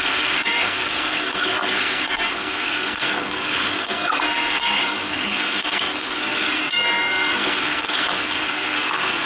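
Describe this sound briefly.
Beans, potatoes and tomato with spice paste sizzling steadily as they fry in a little oil in a pan, stirred with sharp clicks and scrapes of the utensil against the pan.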